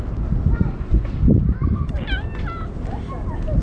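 Stray cats meowing, several short wavering calls in the middle, over a low rumble of wind and handling on the camera's microphone, with a dull bump about one and a half seconds in.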